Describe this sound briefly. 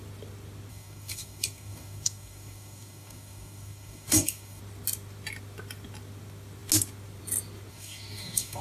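Flush-cut side cutters snipping the excess wire leads off resistors on a through-hole circuit board.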